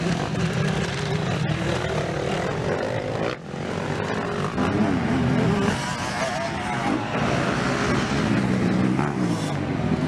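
Motocross dirt bike engines revving up and down as the bikes ride the track, the pitch sweeping with each throttle change, with a couple of abrupt breaks where the sound cuts between shots.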